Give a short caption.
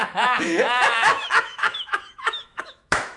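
A man laughing hard.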